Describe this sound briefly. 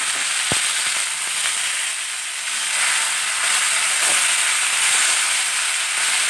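Fish pieces shallow-frying in hot mustard oil in a kadai: a steady sizzle.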